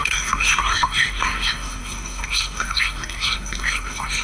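Metal spoon stirring coffee in a ceramic mug, clinking and scraping against the inside in quick, irregular taps, with a brief lull about halfway through.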